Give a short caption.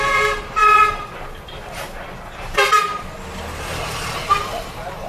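A bus horn honking from inside the bus.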